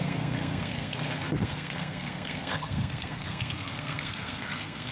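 Light rain pattering, with many small scattered drop ticks. One thump about one and a half seconds in.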